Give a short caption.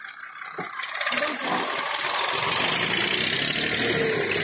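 Massey Ferguson tractor's diesel engine revving hard in three long bursts and one short one, dropping back toward idle in between, while the tractor pulls on a rope hitched to a felled tree trunk.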